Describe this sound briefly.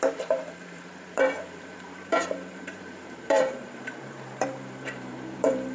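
A metal spoon scraping and knocking against a stainless steel mixing bowl as a paste is scraped into an electric pressure cooker's pot: irregular sharp clicks and taps. Under it, a faint sizzle of food sautéing in the cooker.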